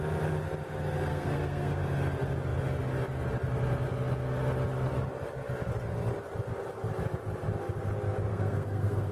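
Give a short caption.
Snowmobile engine running under way, heard from the rider's seat.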